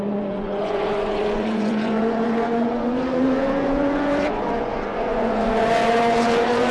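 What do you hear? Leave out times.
Ferrari track cars' high-revving engines accelerating on the circuit.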